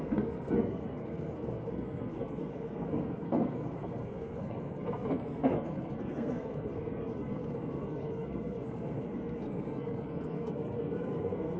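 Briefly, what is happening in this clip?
Cabin noise of a Thunderbird limited express electric train running along the line.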